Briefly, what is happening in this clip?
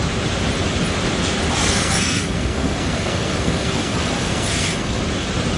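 Automated apple tray-packing line running.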